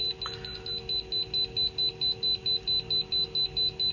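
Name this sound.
EMF meter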